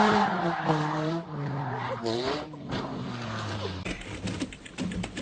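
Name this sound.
vehicle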